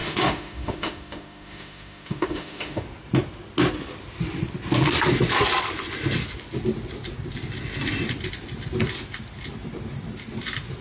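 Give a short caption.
Paper rustling and pages being turned, with small taps and scrapes on a desk.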